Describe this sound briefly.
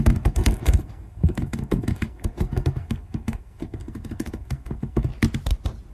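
Typing on a computer keyboard.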